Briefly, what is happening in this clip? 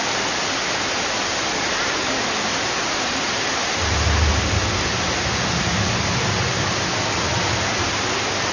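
A waterfall spilling down a rock face, making a steady, even splashing hiss.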